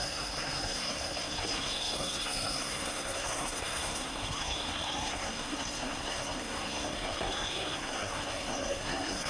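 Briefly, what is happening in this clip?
Night insects calling in a regular repeating pattern of high chirps over a steady high hiss.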